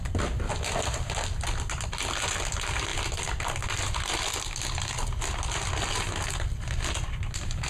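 Clear plastic blister packs of HeroClix figures crinkling and clicking as they are handled, a dense, irregular crackle, a little louder in the middle.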